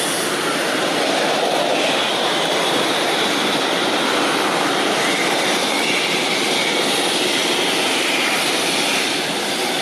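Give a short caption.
Steady rushing outdoor background noise with a faint high hiss above it.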